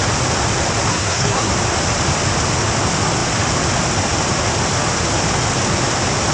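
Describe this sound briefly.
Water cascading over the walls of fountains and splashing into their basins.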